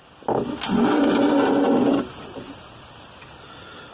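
A sharp click, then about a second and a half of squeaky scraping: something being slid across a surface.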